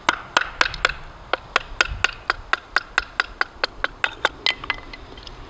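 Wooden stick baton tapping on the spine of a knife to drive it down the side of a wooden billet and split off material to the stop cuts: a quick run of sharp knocks, about four a second, that stops about four and a half seconds in.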